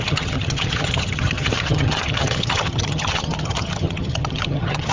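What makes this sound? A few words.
cellophane wrapper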